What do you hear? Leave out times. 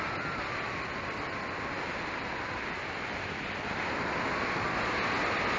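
Electric RC model plane's brushless motor and propeller heard from the onboard camera: a whine that rises and falls with the throttle through the flight, over heavy wind rush on the microphone.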